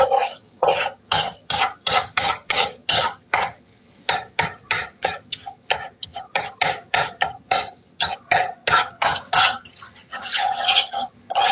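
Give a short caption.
Wooden spoon scraping and knocking against a pan while stirring and breaking up scrambled eggs.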